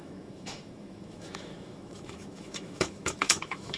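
A quick run of light clicks and rustles about three seconds in, over a faint steady hum.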